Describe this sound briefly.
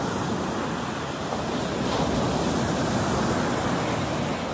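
Ocean surf breaking and washing up a sandy beach: a continuous rushing that swells and ebbs with each wave.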